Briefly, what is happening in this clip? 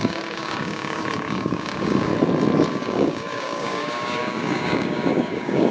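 Engines and propellers of a large radio-controlled scale model of a Handley Page H.P.42 four-engined biplane airliner, running as it taxis on grass. There is a steady whine.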